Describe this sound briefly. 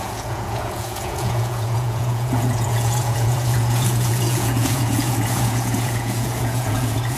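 Tap water running from a faucet into a sink.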